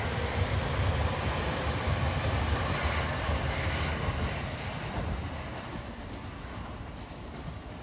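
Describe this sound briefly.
An electric commuter train runs along the track beside the platform close by, with a low rumble and a steady running noise from wheels and motors.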